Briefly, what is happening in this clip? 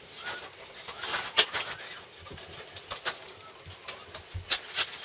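Scattered light knocks, clicks and scrapes of wooden clamp heads and a 20x40 mm steel rectangular tube being handled, the heads slid along and fitted onto the steel bar.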